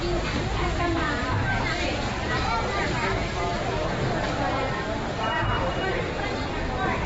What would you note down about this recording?
Walking in the traditional market, Rode NT4+Zoom H4n